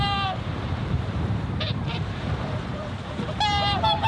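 Whooper swans calling: a loud honking call right at the start and another about three and a half seconds in, with shorter calls around two seconds. Steady noise of wind and lake water runs underneath.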